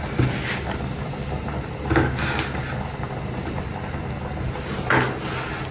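A knife cutting pigeon meat on a plastic chopping board: a few scattered knocks and scrapes, the loudest near the end, over a low steady hum.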